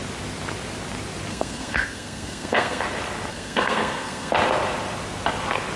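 Footsteps on a hard floor, about one step a second, after a single sharp click about two seconds in.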